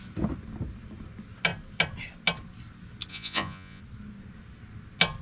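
18-inch flex-head ratchet clicking and clinking as it is worked on a stuck 17 mm belt-tensioner bolt: scattered sharp metallic clicks, with a quick run of them a little past three seconds in.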